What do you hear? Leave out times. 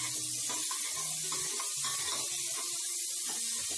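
Chopped onions frying in hot oil in an open pressure cooker, a steady sizzle.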